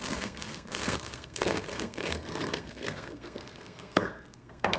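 Serrated bread knife sawing through the crisp crust of a freshly baked no-knead loaf: a run of crunchy crackling strokes that grow weaker after about three seconds, then two sharp cracks near the end.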